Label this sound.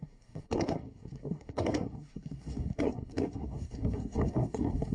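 paintball marker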